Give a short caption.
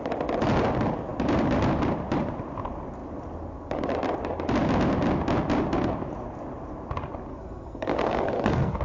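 Fireworks display.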